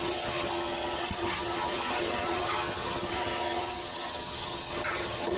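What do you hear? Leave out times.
Ultrasonic cleaner running: a steady buzzing hiss from its tank of warm water with a little dish soap, with a plastic remote-control part held in the bath.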